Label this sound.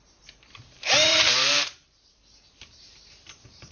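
cordless drill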